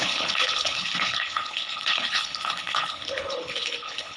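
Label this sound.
frying food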